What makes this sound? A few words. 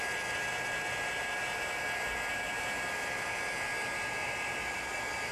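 plastic welder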